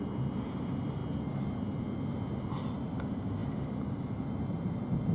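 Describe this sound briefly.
Steady running noise inside a Thameslink Class 700 electric multiple unit in motion: a continuous low rumble of wheels and running gear on the rails.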